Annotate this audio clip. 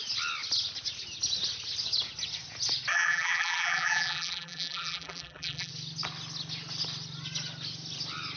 Sound effects > Natural elements and explosions
The natural sounds of a village in the morning from the countryside were recorded with an iPad and edited with Studio One DAW. eg: people's voices, birds' voices, the sound of a motorbike driving on the village road, the sounds of walking, the sounds of children.
birds, driving, field-recording, morning, natural, nature, voices, walking